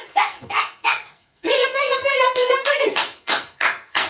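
A run of sharp hand claps at an uneven pace, cheering on a drinking race, with one drawn-out voice held for over a second in the middle.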